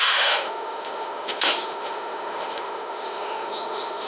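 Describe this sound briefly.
A saw cutting through a branch.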